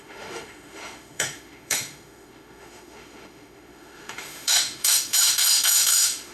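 Kitchen clicks and clinks: two knife taps on a cutting board as hard-boiled eggs are cut up, then, after a pause, a quick run of about eight sharp clicks and clinks near the end.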